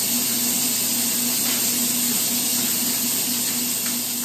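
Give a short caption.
Kitchen faucet turned on, water running hard into a stainless steel sink as a steady hiss that starts suddenly.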